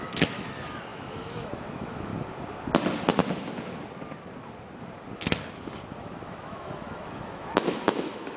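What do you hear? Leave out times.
Aerial firework shells bursting overhead: sharp bangs, about eight in all, coming singly and in quick pairs and triples, with a steady haze of background noise between them.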